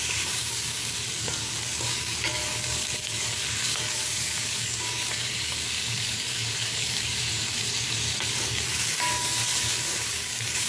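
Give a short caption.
Sliced bamboo shoots and dried mushrooms sizzling steadily in hot oil in a wok while being stirred with a wooden spatula, with occasional light clicks.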